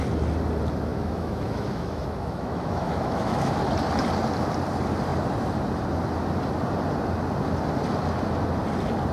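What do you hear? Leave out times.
Low, steady drone of a passing ship's engines, mixed with wind buffeting the microphone and the wash of water. The wind rises in brief gusts a few times.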